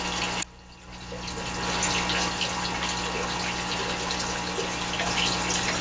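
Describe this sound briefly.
Steady trickle and hiss of running aquarium water.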